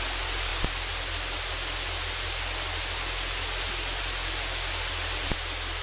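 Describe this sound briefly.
Steady electrical hum and static hiss from the live-cam microphone line.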